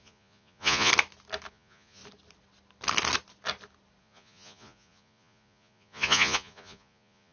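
A deck of Spanish playing cards shuffled by hand: three short bursts of shuffling about two seconds apart, with light taps of the cards between them.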